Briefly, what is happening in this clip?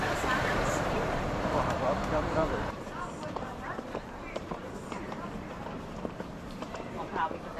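Busy city street ambience.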